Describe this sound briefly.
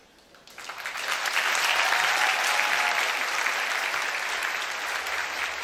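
Large crowd applauding.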